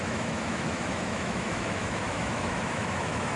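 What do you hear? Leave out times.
Steady whirring of a camera drone's propellers as it climbs: an even rushing noise with a few faint steady tones.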